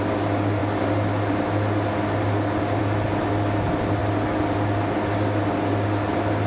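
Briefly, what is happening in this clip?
Refrigeration equipment running with a steady low hum and an even fan-like whir, unchanging throughout.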